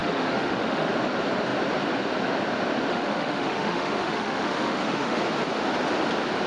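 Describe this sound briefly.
Heavy tropical rain falling on a tin roof, a loud, steady rush.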